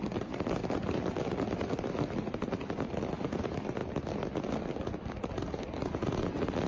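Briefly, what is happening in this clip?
Many fireworks and firecrackers going off at once: a dense, unbroken crackle of pops and bangs.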